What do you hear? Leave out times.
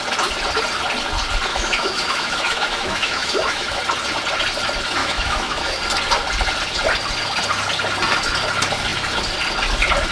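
Water running steadily.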